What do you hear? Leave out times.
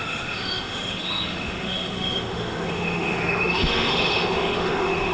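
Wild turkey gobbling faintly, with other birds chirping in short high calls.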